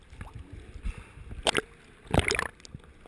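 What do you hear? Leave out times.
Choppy sea water sloshing and slapping against a camera held at the surface.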